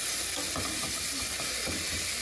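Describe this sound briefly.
Sliced okra sizzling as it fries in a stainless steel pot, stirred with a spatula that scrapes and knocks against the pan now and then.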